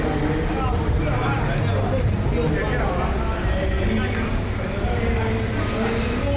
Beitou - The corner
The corner of people are preparing food
Beitou District, Taipei City, Taiwan, October 2012